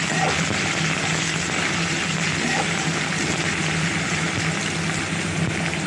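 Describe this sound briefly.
Diced potatoes, sliced onions and dried red chillies frying in hot mustard oil in a kadai: a steady sizzle with scattered pops.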